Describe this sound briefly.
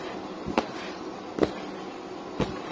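Chicken pieces being tossed and pressed by hand in a container of flour for a crispy fried-chicken coating.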